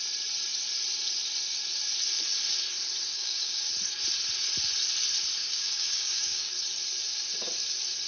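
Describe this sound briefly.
Minced garlic sizzling in hot oil in a stainless steel pot and being stirred with a wooden spoon.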